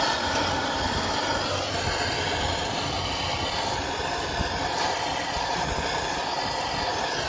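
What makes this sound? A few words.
propane torch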